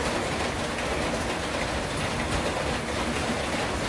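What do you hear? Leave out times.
Firewood burning in a small homemade wood stove, crackling with many fine pops over a steady hiss.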